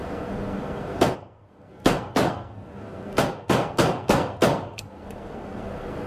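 Smith & Wesson M&P R8 eight-shot revolver firing eight rounds of .38 Special rapid fire, the first shot single action and the rest double action. The shots come as one alone, then a quick pair, then a run of five about a third of a second apart.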